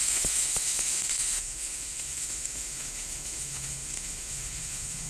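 Chopped vegetables sizzling in hot oil in a frying pan as a wooden spatula stirs them, with a few light knocks of the spatula on the pan. The sizzle drops to a quieter, steady level about one and a half seconds in.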